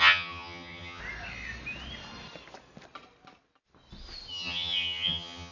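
Bird chirps and whistled calls. A short loud burst of noise comes just after the start, and the sound cuts out briefly in the middle before higher, falling whistles follow.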